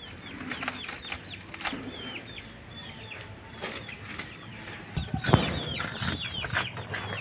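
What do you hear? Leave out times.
Chickens clucking, with a dense run of short, high, falling cheeps throughout and a few louder thuds.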